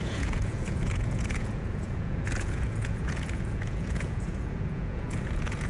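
Steady low outdoor rumble with irregular crackles and rustling clicks from a phone being handled and moved.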